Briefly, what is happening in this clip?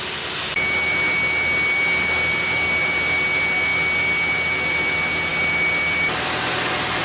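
Hammelmann DockBoy ultra-high-pressure water-blasting rig at work on a ship's hull: a loud, steady hiss of water jets stripping paint, with machine hum underneath.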